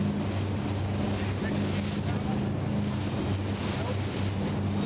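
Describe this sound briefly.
Motorboat engine running steadily under way, with wind buffeting the microphone and water rushing past the hull.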